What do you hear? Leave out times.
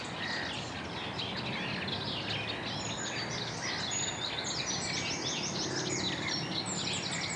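Eurasian reed warblers singing: a dense, continuous chattering of short repeated notes over a steady background hiss.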